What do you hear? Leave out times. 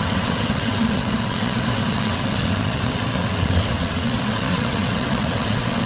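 Terex RH170 hydraulic mining shovel's engine running steadily as it digs and lifts a bucket of rock, with a low steady drone.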